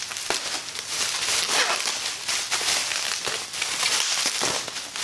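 Plastic bubble wrap crinkling and crackling in irregular sharp clicks as it is handled and pulled apart by hand, with rustling against a cardboard box.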